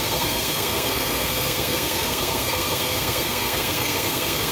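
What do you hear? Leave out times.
Sawmill machinery running steadily: a constant mechanical drone with several held tones over an even hiss.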